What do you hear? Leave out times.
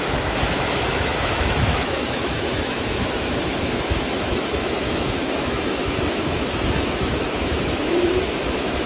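Waterfall cascading over rock into a pool.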